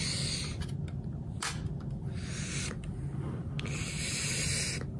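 Soft rustling from toys being handled on a bedspread, in a few short hissy bursts over a steady low hum, with one sharp click about one and a half seconds in.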